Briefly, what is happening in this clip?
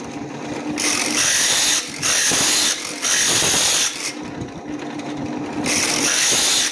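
Drill press motor running with a steady hum while its cylindrical core bit (hole saw) cuts a round disc out of a fossil giant clam shell blank.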